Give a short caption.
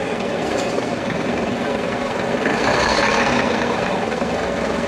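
Steady running sound of a Jōban Line E531 series electric train travelling at speed, mixed with road traffic.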